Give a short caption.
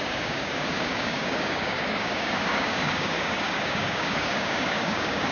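Muddy creek in flood after heavy rain, its fast water rushing steadily.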